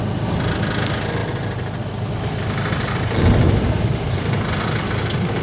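Heavy diesel engine idling steadily, with a brief louder low rumble about three and a half seconds in.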